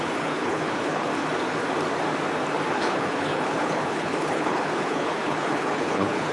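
Steady hiss of splashing, running water from a reef aquarium's water circulation, with a few faint clicks.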